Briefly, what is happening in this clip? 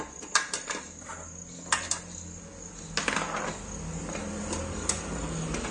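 Irregular sharp clicks and light knocks of small metal parts and tools being handled while the fuel pump on a Bajaj Pulsar 150 BS6 fuel tank is unbolted. A steady high tone runs underneath.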